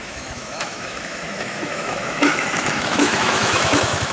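Shovels scraping and knocking against the metal bed of a pickup truck as loose red earth is shovelled off the back. There are four sharp clanks, with rasping scrapes of soil in between.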